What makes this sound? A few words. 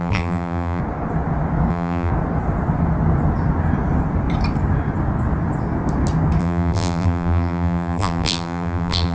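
lipstick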